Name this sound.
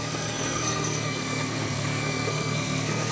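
motorcycle engine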